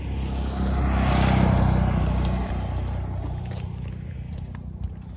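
Car driving on the road: a steady low engine and road drone, with a rush of noise that swells and fades about a second or two in.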